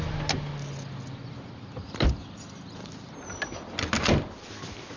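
A house door opening and shutting: sharp clicks, a loud clunk about two seconds in, and a clattering knock and rattle near the end. A short high chirp falls between them.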